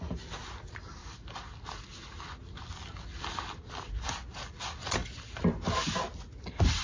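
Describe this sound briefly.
Scissors snipping through a folded, thick plastic tablecloth, with the plastic crinkling.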